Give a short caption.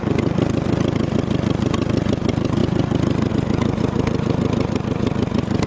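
The four-cylinder engine of a 1938 Farmall F-14 tractor running steadily.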